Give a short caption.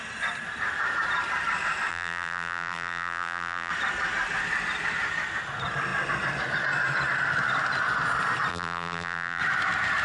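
OO gauge model train running on the layout's track.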